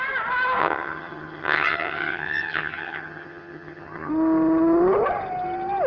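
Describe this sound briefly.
Spotted hyenas and jackals calling at night around a lion kill.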